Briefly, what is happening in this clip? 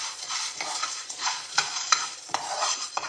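Metal spoon stirring coffee beans in a dry frying pan: continuous scraping of the spoon on the pan with the rattle of the beans, dense small clicks throughout.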